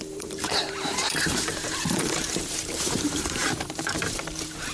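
Knocks, clatter and rustling of gear being handled in an inflatable boat, over a steady low hum; the loudest knock comes about two seconds in.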